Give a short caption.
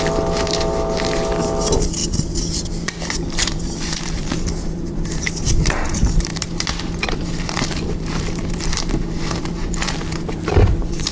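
Hands crushing and crumbling a pressed gym chalk reform (gym chalk mixed with baby powder, corn starch and baking soda) into loose powder. Dense crisp crackling and crunching of chalk pieces breaking apart.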